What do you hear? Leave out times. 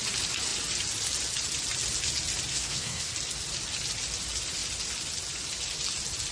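Steady rainstorm: rain falling with a constant high hiss, dotted throughout with many fine ticks of individual drops.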